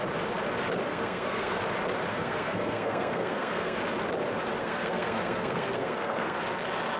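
Continuous rumble and crackle of many distant fireworks and firecrackers going off at once, merging into a steady din with faint single bangs scattered through it.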